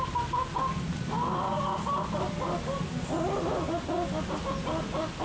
Hens near the site of Esserres, place of festival and exhibitions
Binaural recording with Zoom H6
Lavacquerie, France